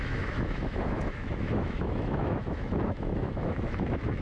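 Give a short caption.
Wind buffeting an action camera's microphone over the rumble and rattle of a mountain bike riding fast on a gravel road.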